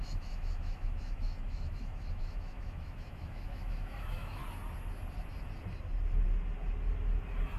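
Low, steady rumble of a car driving slowly, heard from inside the car. For the first second or two, insects chirp in quick, even pulses.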